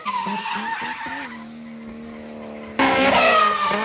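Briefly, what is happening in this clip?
Drift cars' engines revving hard with tyres squealing and skidding, in a few short edited clips.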